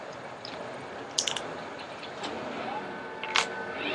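Small plastic doll accessories being handled: a quick cluster of light clicks about one and a half seconds in, then single faint clicks near the middle and near the end, against quiet room tone.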